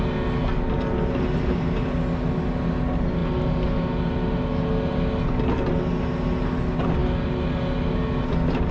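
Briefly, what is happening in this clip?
Diesel engine of a piece of earthmoving equipment running steadily under load, with a few light knocks.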